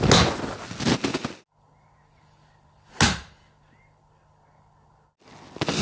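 A golf iron striking a ball off an artificial turf mat, one sharp loud crack, with the club's sole meeting the ground just after the ball and clipping the tee peg in front of it. That ball-first contact gives a well-struck, flighted shot. Further knocks follow for about a second, and a single sharp click comes near the middle.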